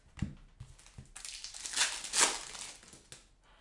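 Glossy trading cards rustling and sliding against each other as a stack is flipped through by hand, with a light knock about half a second in and two louder swipes around the middle.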